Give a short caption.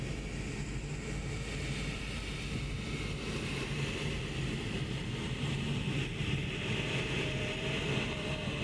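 Steady interior noise of a car driving in the rain: a low engine hum with tyre and road noise underneath.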